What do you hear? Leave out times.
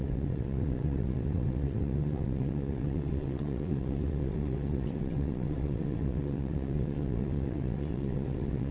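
Steady cabin noise of an Airbus A320 in flight on approach: a constant low drone of engines and airflow, heard from inside the passenger cabin.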